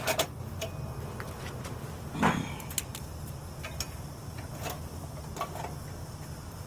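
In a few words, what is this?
sticks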